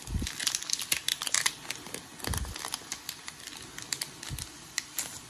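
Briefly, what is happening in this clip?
Foil booster-pack wrapper being torn open and crinkled by hand, in several bursts with pauses between.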